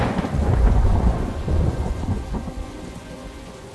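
A thunderclap with a sharp crackling onset, then a low rumble that rolls on and fades over about three seconds, over steady falling rain.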